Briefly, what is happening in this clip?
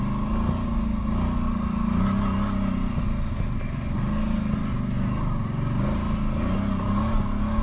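Kawasaki Brute Force 750 ATV's V-twin engine running under way on a trail.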